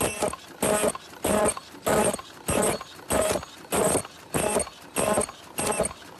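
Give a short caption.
FP-Q100 open-cam high-speed paper cup making machine running.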